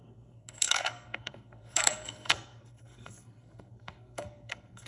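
Tikka T3X bolt-action rifle in .22-250 being loaded and its bolt worked closed: metal sliding and clicking in two louder bursts about a second apart, then a few light clicks. The bolt is very hard to close on a factory round, which the owner puts down to a headspace problem.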